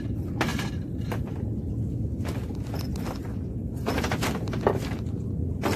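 Irregular sharp knocks and clicks of footsteps and gear being handled on a wooden plank deck, over a steady low rumble of wind on the microphone.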